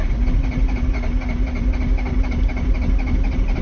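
A car's starter motor cranking the engine steadily without it catching: the engine won't start.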